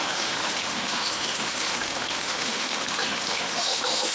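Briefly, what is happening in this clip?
Eggs and diced chicken nuggets sizzling in oil in a steel wok, with a metal spatula scraping and tapping against the wok as the eggs are broken up and scrambled.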